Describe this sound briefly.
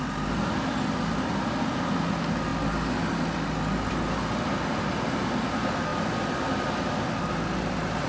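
JCB 3DX backhoe loader's diesel engine running steadily as the backhoe digs.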